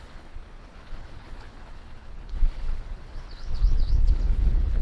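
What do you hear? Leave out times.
Wind buffeting the microphone over water lapping against a plastic kayak.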